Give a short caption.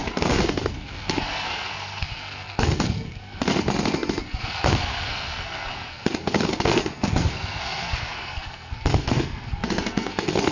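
Aerial fireworks display.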